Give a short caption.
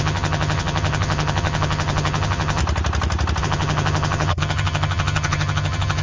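Engine of a small crawler rotary tiller running hard with a rapid, even chugging while its rotor churns and throws soil.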